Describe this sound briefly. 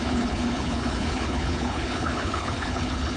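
Long freight train of container and tank wagons passing at speed.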